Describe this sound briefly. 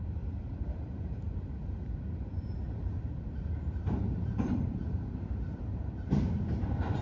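Freight train of open-top hopper cars rolling past.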